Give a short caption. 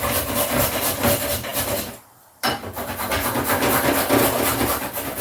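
A carrot being grated on the fine holes of a handheld flat grater: quick, even rasping strokes in two runs with a brief pause between them.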